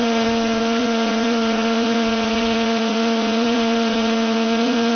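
Model airplane's motor and propeller running at a steady low throttle, a hum with a whine on top: the receiver's failsafe throttle setting has taken over because the transmitter is switched off. Right at the end the motor cuts and winds down, falling in pitch.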